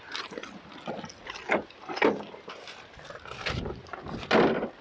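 Irregular knocks, clunks and crunches from people moving around and boarding a parked crawler excavator with its engine off, the loudest clunk about four and a half seconds in.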